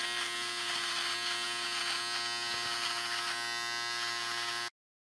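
Electric foil shaver running against the upper lip as it shaves off a moustache: a faint, steady humming buzz that cuts off suddenly about four and a half seconds in.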